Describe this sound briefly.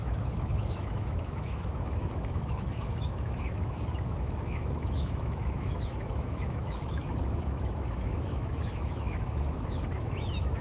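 Nature soundscape: a steady rush of flowing water with many short bird chirps and calls scattered over it.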